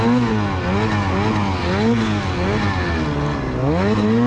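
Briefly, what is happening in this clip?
Ski-Doo Summit snowmobile's two-stroke E-TEC engine through an aftermarket GGB exhaust, loud, revving up and down over and over as it works through deep snow.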